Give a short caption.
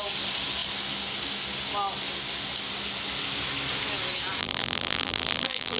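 Meatballs frying in sunflower oil in a shallow pan, a steady sizzle that runs on without a break.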